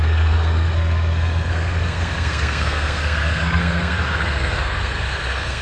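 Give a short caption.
Vehicles driving slowly past on a wet, snowy highway.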